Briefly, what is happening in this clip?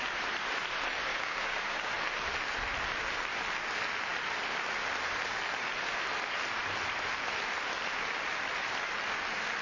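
Concert-hall audience applauding steadily and at length.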